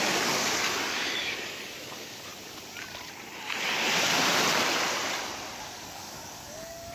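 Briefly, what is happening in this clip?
Small waves breaking and washing over a shallow shore of coarse sand and gravel, coming in swells.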